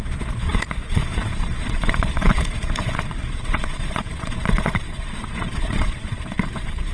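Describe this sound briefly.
Mountain bike rattling and knocking over a bumpy grass-and-dirt trail on a fast descent.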